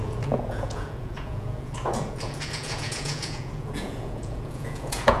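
Backgammon play: dice rolled out onto the board among light clicks of checkers and pieces being handled, with one sharp click near the end, over a steady low hum.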